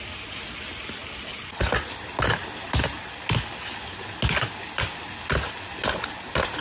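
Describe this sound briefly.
Short-handled hand pick striking dry, packed earth to break ground for a pit.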